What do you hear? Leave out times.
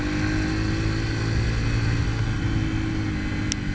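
Dirt bike engine running under way on a gravel road, its pitch rising and falling as the throttle is worked. A few sharp knocks cut through the engine.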